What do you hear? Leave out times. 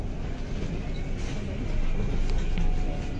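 Bus running along a guided busway: a steady low engine and road rumble.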